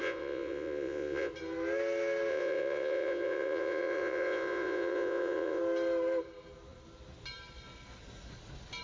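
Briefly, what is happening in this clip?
Southern Railway No. 630's chime steam whistle sounding a series of long blasts with a couple of shorter ones, a chord of several tones held together, blown for a road crossing.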